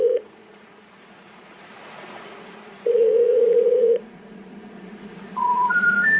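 Telephone tones: two long, steady, low beeps about three seconds apart, then three short beeps stepping up in pitch, like the tone before a 'number not in service' recording.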